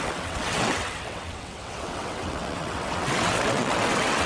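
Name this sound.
ocean waves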